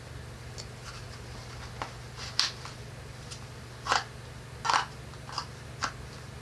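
A clip-on belt holster holding a small derringer being worked onto a trouser belt: a string of short scrapes and clicks, the loudest about two and a half, four and five seconds in, over a steady low hum.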